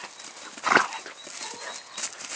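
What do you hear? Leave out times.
Puppies and an adult dog playing rough on grass.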